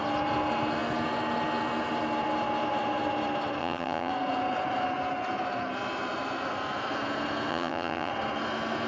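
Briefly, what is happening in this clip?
Sur-Ron electric dirt bike riding at cruising speed: the electric motor and chain drive whine over a steady rush of tyre and wind noise.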